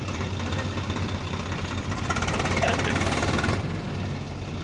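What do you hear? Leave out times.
Swaraj 744 XT tractor's diesel engine running under load, pulling a trolley full of mud across soft ground.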